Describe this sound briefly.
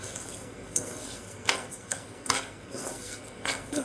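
Steel spoon stirring and scraping dry sugar granules around a nonstick saucepan in quick, uneven strokes, metal scraping and clinking on the pan. The sugar is being melted in a little ghee without water, just starting to clump and turn liquid.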